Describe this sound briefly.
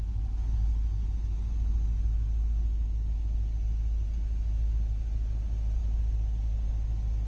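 Corvette C5's V8 idling, a steady low rumble heard from inside the cabin.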